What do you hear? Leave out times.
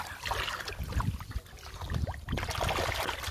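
Splashing and sloshing in shallow water in irregular bursts: a large fish thrashing in a flooded rice paddy while it is grabbed by hand.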